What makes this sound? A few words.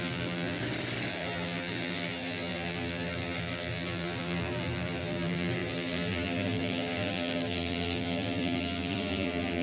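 boat engine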